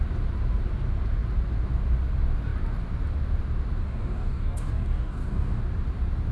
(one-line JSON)
{"title": "Dongfeng Park, Da'an Dist. - in the Park", "date": "2015-06-18 19:18:00", "description": "Hot weather, in the Park, Traffic noise, the garbage truck", "latitude": "25.04", "longitude": "121.54", "altitude": "22", "timezone": "Asia/Taipei"}